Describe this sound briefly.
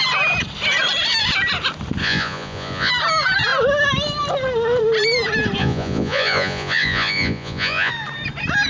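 A large flock of gulls calling, many short overlapping cries without a break.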